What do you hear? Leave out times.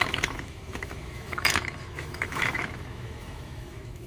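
Small baked clay pots, saucers and cups clinking and rattling against each other as a hand rummages through a pile of them: a dense run of small clicks.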